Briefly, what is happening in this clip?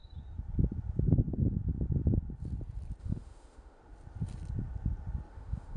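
Wind buffeting the microphone in irregular low bursts.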